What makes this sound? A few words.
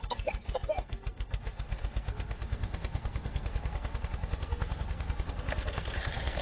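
engine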